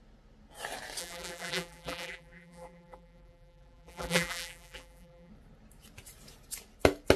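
Packaging being handled: a few short bursts of crinkling, tearing-like rustle, then a couple of sharp plastic clicks near the end.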